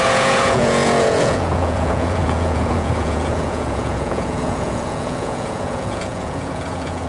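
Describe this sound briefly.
Cammed LS V8 of a single-cab Chevrolet Silverado, heard from inside the cab with long-tube headers and the exhaust cutout valve closed. It drones at a light cruise.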